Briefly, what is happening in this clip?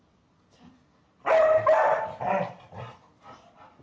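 A golden retriever barking in bouts of short, sharp barks with pauses between, directed at a woman who raises her hand toward a child: protective barking.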